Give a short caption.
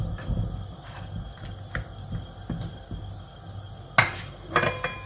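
Spatula stirring chicken and green papaya pieces in broth in a nonstick pan: soft scrapes, light knocks and sloshing.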